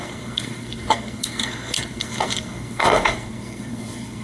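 Light metal clicks about every half second as a socket wrench backs the lock nut off a vintage bicycle pedal spindle, then a louder metallic clatter about three seconds in.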